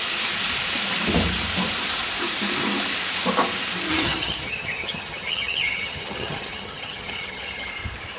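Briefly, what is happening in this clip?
Outdoor bush ambience.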